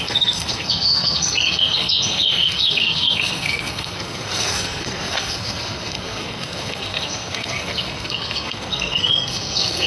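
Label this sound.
bird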